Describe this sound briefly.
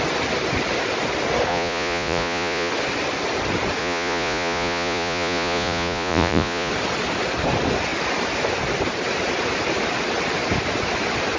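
Steady rushing noise of a cyclone's wind and heavy rain with surf breaking on the shore.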